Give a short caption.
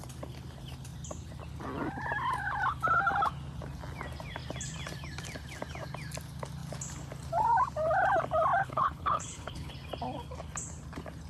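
Chickens calling in four short bursts while feeding.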